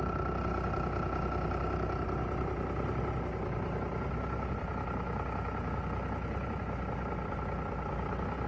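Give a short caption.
Heavy truck diesel engine idling steadily, with a steady high-pitched whine running above the engine noise.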